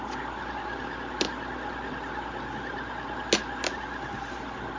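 Sharp metallic clinks of polished metal fidget spinners being handled and set down on the mat: one about one and a half seconds in, then two close together about three and a half seconds in, each with a short high ring. A faint steady whir of a spinning spinner's bearing runs underneath.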